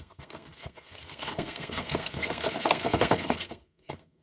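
Cardboard box being opened by hand, its flaps and paper insert scraping and rustling against the cardboard; the rustle builds through the middle and stops abruptly shortly before the end.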